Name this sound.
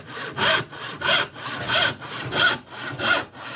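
hand saw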